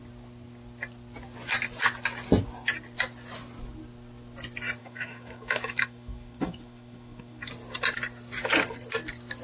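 Light clicks and taps of a model locomotive being handled and turned over in the hand, coming in scattered clusters.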